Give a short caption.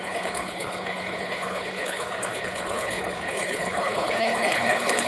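Moulinex electric hand mixer running, its beaters whipping eggs and sugar in a glass bowl until they increase in volume.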